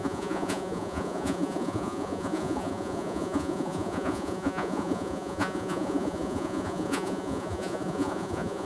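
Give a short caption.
Hoover VHV680C vented tumble dryer running, its drum and motor giving a steady hum and rumble. Scattered light clicks and taps sound over it as the load tumbles.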